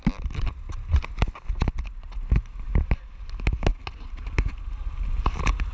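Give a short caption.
Handling noise from a camera jostled and rubbed inside a go-kart.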